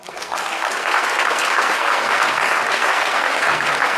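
Audience applauding: a dense, steady patter of many hands clapping that swells up over the first half second.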